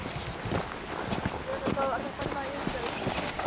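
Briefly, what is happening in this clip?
Footsteps on a dirt trail: irregular scuffs and crunches of several people walking, with faint voices in the background.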